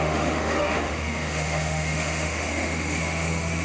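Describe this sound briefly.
Borewell drilling rig and its air compressor running with a loud, steady drone.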